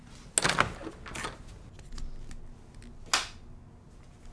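Three short bursts of rustling and brushing, then a soft low thump near the end: handling noise from a bundle of fishing rods being gathered up and carried.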